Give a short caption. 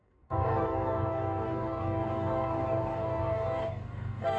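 Diesel freight locomotive's air horn.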